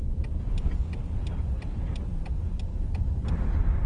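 Car turn-signal stalk clicked on, then the indicator ticking about three times a second over the low hum of the running car. About three and a half seconds in the ticking stops and a louder, steady rushing noise comes in.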